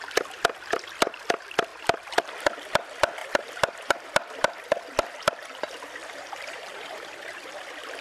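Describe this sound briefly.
Cleaver chopping and mincing meat on a wooden cutting board.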